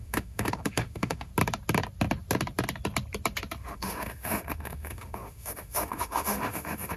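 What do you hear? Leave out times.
Long fingernails tapping and scratching on the textured airbag cover of a Ford Mustang's steering wheel: a rapid run of light taps and scratches.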